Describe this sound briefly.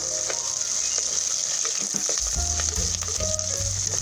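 Shallots, garlic, dried red chillies and curry leaves sizzling in hot oil in an earthen pot, stirred with a spatula.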